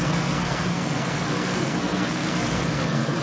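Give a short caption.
A pack of dirt modified race cars running past on the track.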